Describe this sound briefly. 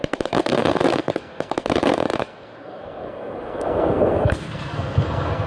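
Daytime fireworks.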